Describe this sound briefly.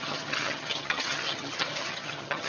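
Dak-gangjeong (Korean sweet-and-sour fried chicken) being cooked.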